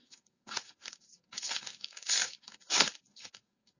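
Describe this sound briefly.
Foil trading-card pack wrapper being torn open and crinkled.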